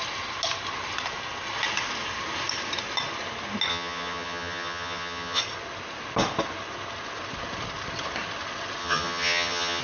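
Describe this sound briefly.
Blended onion paste frying in hot oil in a stainless steel pan, sizzling steadily, with sharp taps and scrapes against the pan as it is scraped in and stirred with a wooden spatula.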